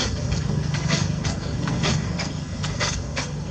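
Potter's wheel running with a low hum while wet clay is worked by hand, with short sharp ticks about three times a second.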